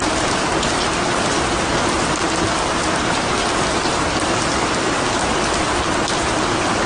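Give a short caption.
Steady rain falling on a surface: an even hiss with scattered sharp drop ticks.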